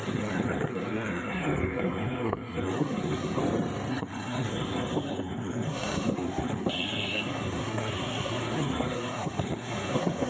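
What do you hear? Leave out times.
Motorcycle running along at road speed, its engine and tyre noise mixed with wind buffeting on the microphone.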